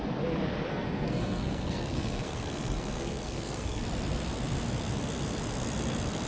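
Steady wind and road noise picked up by a camera on a moving bicycle, a constant low rumble without any clear tone or rhythm.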